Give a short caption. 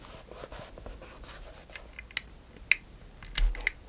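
Close, quiet handling sounds of paper crafting: a soft scraping rub as a butterfly sticker is lifted and pressed onto a notebook page, ending in a sharp click. Scattered crisp plastic clicks and short scrapes follow.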